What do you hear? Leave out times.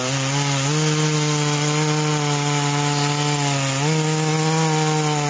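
Stihl MS660 two-stroke chainsaw with a modified cannon muffler cutting through a log at full throttle, its pitch sagging slightly under load as the chain bites.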